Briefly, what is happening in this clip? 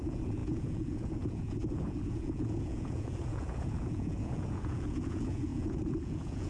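Steady, loud wind rumble on a GoPro Hero5 Session's microphone from a mountain bike descending fast, mixed with the tyres rolling over a leaf-covered dirt trail and light rattles from the bike.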